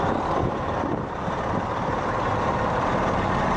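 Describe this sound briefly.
Diesel engine of a 1999 International 9200 dump truck, a Detroit Series 60, running steadily.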